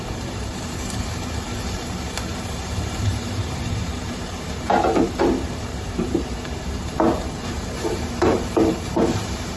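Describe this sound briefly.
Chopped mustard greens frying in a coated wok while a wooden spatula stirs and scrapes them against the pan, over a steady sizzle.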